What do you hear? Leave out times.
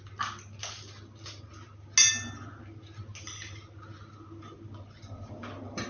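Metal cutlery clinking and scraping against china plates and a bowl during a meal: several short clinks.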